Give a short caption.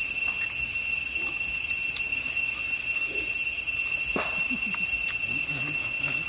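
Steady, high-pitched drone of cicadas in the forest. Underneath it, soft chewing and a few small crunches as grilled eel and corn are eaten.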